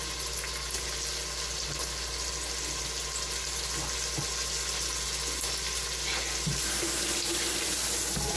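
Chopped tomato sizzling in a pot of browned onion and garlic, a steady frying hiss that gets louder from about six and a half seconds in, with a few light knocks.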